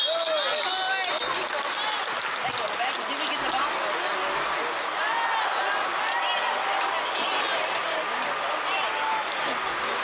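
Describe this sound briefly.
Spectators chattering and calling out along a football sideline, with two loud, steady, high whistle blasts.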